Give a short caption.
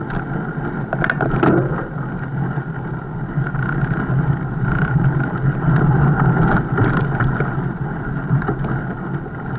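Steady rumble of a fat bike being ridden.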